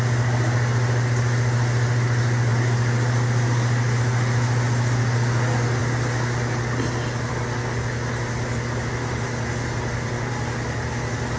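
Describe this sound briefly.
Steady low hum of reef aquarium equipment running, with a faint whine above it.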